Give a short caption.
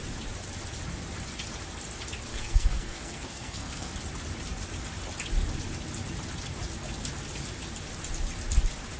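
Heavy rain falling steadily, a dense even hiss, with occasional short low thumps scattered through it.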